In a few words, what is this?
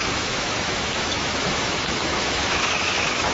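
cat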